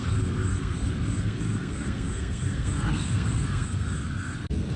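Evening outdoor ambience: a high, steady insect chirp about four times a second and a bird's warbling calls over a low rumble. The chirping stops with a click near the end.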